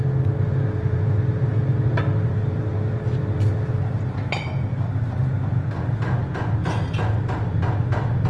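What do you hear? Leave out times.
Pillar drill press running with a steady hum while drilling a steel truck axle flange through a jig.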